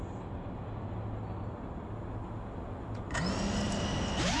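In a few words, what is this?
drone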